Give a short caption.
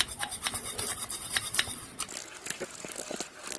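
Toothbrush scrubbing the clogged inside of an Audi A4 1.9 TDI's EGR valve.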